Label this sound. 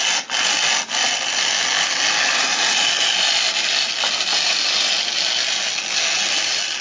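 model train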